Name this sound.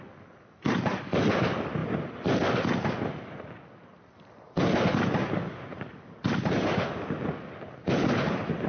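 fireworks cake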